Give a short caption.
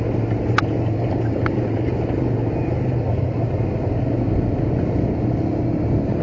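Motorcycle engine running steadily while riding at low speed.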